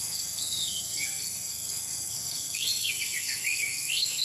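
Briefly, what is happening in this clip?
Forest insects chirring steadily with a few sliding, whistled bird calls over them.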